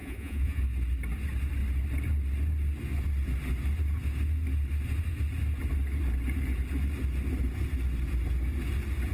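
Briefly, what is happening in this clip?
Steady, loud low rumble of a running vehicle, with wind noise on the microphone.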